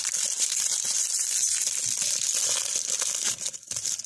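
Foil trading-card pack wrapper crinkling and tearing as it is pulled open and handled by hand, dipping briefly near the end.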